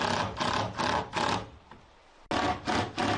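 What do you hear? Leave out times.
A power tool run in short trigger bursts.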